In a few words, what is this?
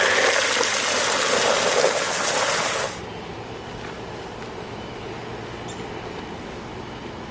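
water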